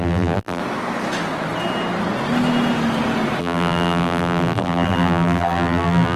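Mercedes-Benz CLK GTR's V12 running at low revs as the car creeps forward, its note rising and falling with light throttle. A vehicle's reversing beeper sounds a short high beep about once a second, and the sound cuts out briefly under half a second in.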